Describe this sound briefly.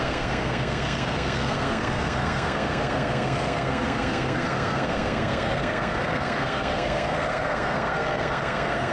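Jet aircraft engines running, a steady rushing noise with a faint whine in it.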